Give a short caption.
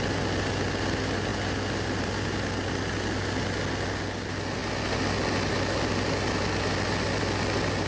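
Antonov An-2's nine-cylinder radial engine and propeller at cruise, heard inside the cabin as a loud, steady drone.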